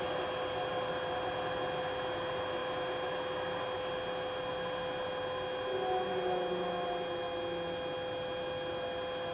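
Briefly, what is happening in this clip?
Steady hum with an even hiss, several unchanging tones held throughout.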